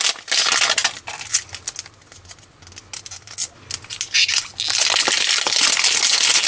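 Plastic wrapper being peeled and torn off a 5 Surprise toy ball, crinkling. There is a short spell of crinkling at the start, scattered small crackles, then a longer, denser spell past the middle.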